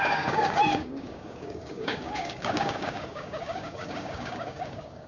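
Domestic pigeons cooing softly, a wavering low call repeated through most of the stretch, with a few light taps in the middle.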